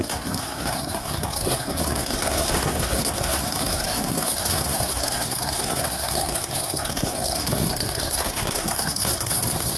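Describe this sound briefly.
City street noise: steady traffic and engine noise with frequent small clicks and rattles.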